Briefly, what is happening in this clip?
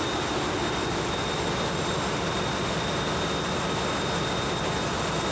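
Large in-line common-rail marine diesel engine running steadily in a ship's engine room, newly started, its rapid firing pulses under a dense, even machinery din with a thin high whistle.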